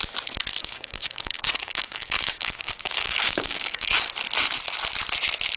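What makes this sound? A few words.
card pack wrapper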